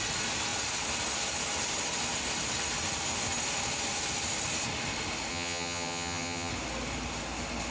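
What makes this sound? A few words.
bandsaw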